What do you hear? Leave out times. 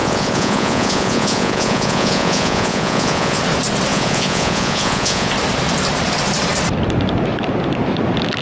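Hurricane storm surf and wind: a steady, crackling roar of breaking waves with wind and spray hiss.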